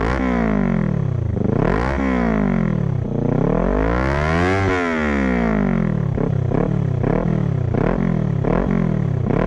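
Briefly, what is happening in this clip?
Kawasaki Ninja 400's parallel-twin engine through an Orion slip-on exhaust with its dB killer fitted, revved while standing. It idles with a few short throttle blips.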